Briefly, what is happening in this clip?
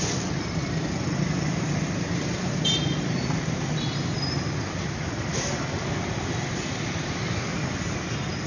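Busy intersection traffic: motorbike and car engines passing in a steady stream, with brief high horn beeps now and then and voices in the background.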